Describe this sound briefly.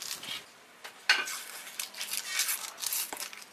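A sheet of sandpaper being folded and torn by hand: dry crackling and rustling in quick irregular bursts.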